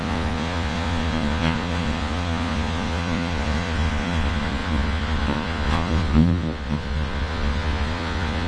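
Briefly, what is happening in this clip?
The heavy diesel engines of a CAT log loader and a Kenworth T800 logging truck run steadily while logs are grappled off the truck.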